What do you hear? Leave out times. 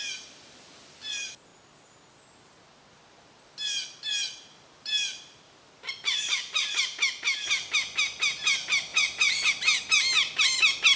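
Northern goshawk giving its harsh, repeated kak-kak-kak alarm call.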